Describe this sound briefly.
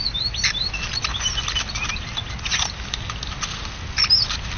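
Reedbed ambience.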